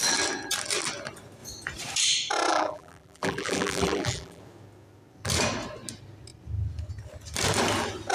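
A parrot's beak pecking and gnawing at a phone and its cover right at the microphone: an irregular run of sharp taps, clicks and scrapes, with a short falling squeak about two and a half seconds in.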